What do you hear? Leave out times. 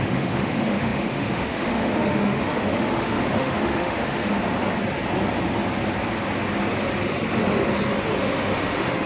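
Steady background noise of rumble and hiss with no distinct events, holding an even level throughout.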